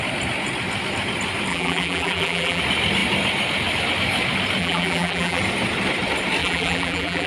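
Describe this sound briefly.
Parked diesel coaches idling.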